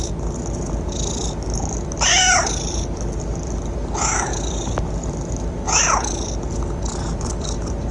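Domestic cat purring steadily, with three short meows a couple of seconds apart; the first is the loudest.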